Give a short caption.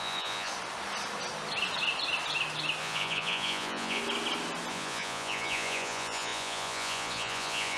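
Birds calling outdoors in quick chattering trills, one after another, over a steady outdoor hiss.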